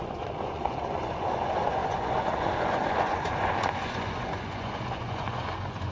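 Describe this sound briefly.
A Ford Econoline van driving up over gravel, its engine running and tyres crunching, with a few small pops of stones.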